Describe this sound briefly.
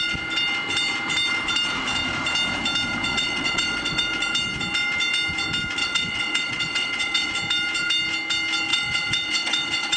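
Level crossing warning bells ringing in a fast, even run of strokes over a steady ringing tone while the lights flash and the barriers lower, warning of an approaching train.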